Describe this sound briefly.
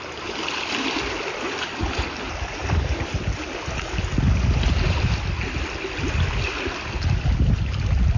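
Shallow seawater in a tide pool sloshing and trickling.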